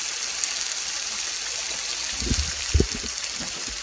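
Marbled beef ribeye sizzling on a tabletop grill plate, a steady hiss. A few dull thumps come a little past halfway, the loudest just before three seconds in.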